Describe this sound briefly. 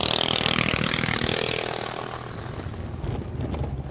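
Motorcycle engine running while riding along a rough rural road, with wind noise on the microphone.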